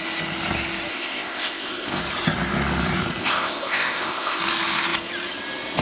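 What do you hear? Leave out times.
Vacuum aspirator of a semi-automatic fish-gutting machine running with a steady whine as the suction gutting knife draws blood, innards and gills out of mackerel, beside a running tap.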